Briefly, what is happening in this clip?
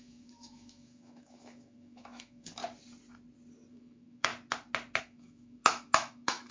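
Small hard-plastic toy accessories being handled and set down on a table: scattered light clicks and taps, with a few longer stretches of scratchy rustling. A faint steady hum sits underneath.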